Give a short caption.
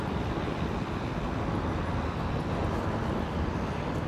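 Steady road traffic noise, a continuous low rumble with no single vehicle standing out.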